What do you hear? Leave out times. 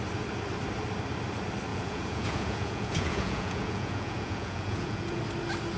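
Isuzu Erga Mio bus's inline-six diesel running under way, heard from inside the passenger cabin: a steady low engine and road drone with a drivetrain whine that shifts pitch with speed. Sharp knocks from the body jolting over the road cut through.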